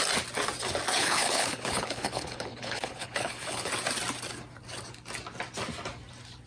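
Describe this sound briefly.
Brown paper bag and thin plastic sleeve crinkling and rustling as a potted plant is pulled out and unwrapped.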